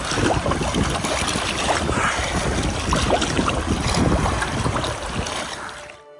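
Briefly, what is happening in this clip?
Frogs calling in a steady, high-pitched chorus over calm water.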